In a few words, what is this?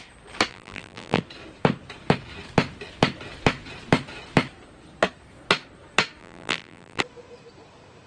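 chopping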